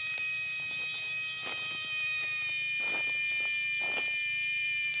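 Night insects, crickets among them, chirping in a steady high-pitched chorus over a low hum, with a few soft rustles or knocks.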